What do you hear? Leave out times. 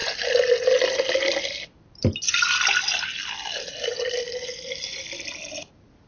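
Liquid being poured into a plastic jug and splashing and sloshing around, in several short bursts with drips and clicks.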